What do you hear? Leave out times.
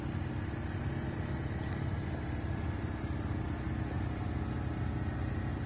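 Dirt bike engine running steadily.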